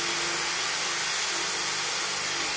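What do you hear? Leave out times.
Corded electric drill running steadily under load, its water-wetted bit grinding a valve hole through the wall of a thick glass jar. The water keeps the glass from heating up and cracking.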